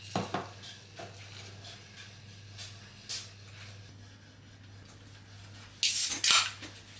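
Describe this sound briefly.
Light clinks and knocks of glassware and cutlery on a kitchen counter while coffee with milk is being made.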